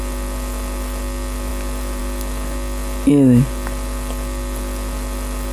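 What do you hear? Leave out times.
Steady electrical mains hum made up of several fixed tones.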